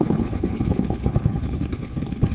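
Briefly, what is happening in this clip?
Paintball markers firing rapidly from several players at once, their shots overlapping into a dense clatter.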